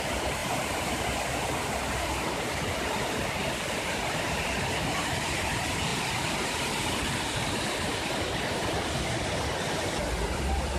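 Mountain creek water rushing over rocks and a small waterfall: a steady, even hiss of flowing water. A low rumble joins near the end.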